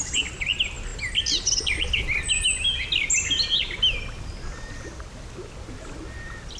La Fuentona, Soria, Spain - Paisagem sonora de La Fuentona - La Fuentona Soundscape
Paisagem sonora de La Fuentona em Soria, Espanha. Mapa Sonoro do Rio Douro. Soundscape of La Fuentona in Soria, Spain. Douro river Sound Map.